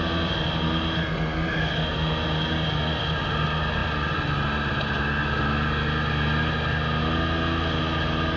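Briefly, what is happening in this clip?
Snowmobile engine running steadily under load while the sled tows a trail groomer through snow.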